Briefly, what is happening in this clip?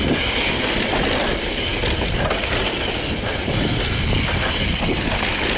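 Mountain bike ridden fast down a dirt singletrack trail: wind rushing over the microphone, with the steady rattle and clatter of the bike over rough ground.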